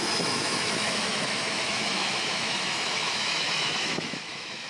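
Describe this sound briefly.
Vehicles passing close by, several in turn, in a steady loud rush of noise.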